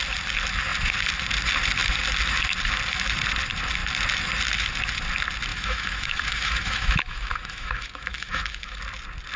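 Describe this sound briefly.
Skis sliding through deep powder snow, a steady hiss, with a few sharp knocks.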